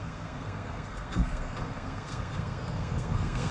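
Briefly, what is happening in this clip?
An engine running steadily with a low rumble, with scattered sharp clicks and ticks over it.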